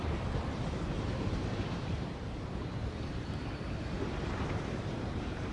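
Wind buffeting the camera microphone: a steady low rumble with a fainter hiss above it.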